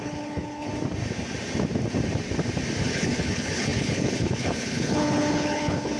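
WAP-7 electric locomotive's horn sounding twice, a blast of about a second at the start and another of just over a second about five seconds in. Beneath it run the steady rumble and clatter of the coach's wheels over the track at speed.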